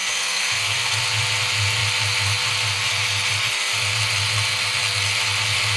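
Sonic Scrubber electric cleaning brush switched on and buzzing steadily as its bristle head scrubs baked-on flux, wet with flux cleaner, off a circuit board. The buzz starts abruptly, with a lower rumble that drops out briefly about midway.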